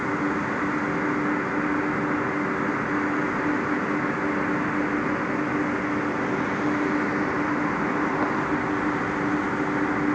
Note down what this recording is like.
Long trains carry the brown coal along special tracks to the power stations where it is burnt. This one is waiting for the signal.